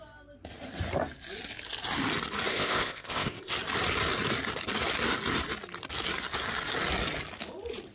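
Clear plastic packaging bag crinkling loudly as it is handled and pulled open to take out a wooden bird toy. The crinkling starts about half a second in and stops shortly before the end.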